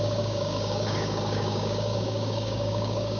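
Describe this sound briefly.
Diesel engines of a JCB 3DX backhoe loader and a tractor idling steadily: an even low hum with a higher drone that fades out now and then.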